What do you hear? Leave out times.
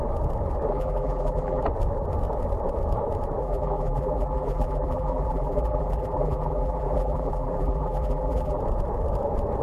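Steady, muffled wind rush and road noise at a bicycle-mounted camera while riding on a wet road, mostly low, with no break or change.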